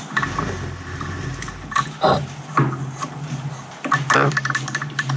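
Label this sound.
metal lathe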